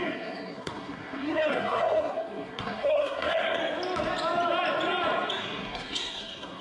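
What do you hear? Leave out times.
Basketball game sounds in a large hall: a ball bouncing on the hardwood court and players' sneakers, with voices throughout.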